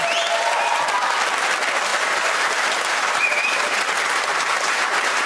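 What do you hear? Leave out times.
Studio audience applauding.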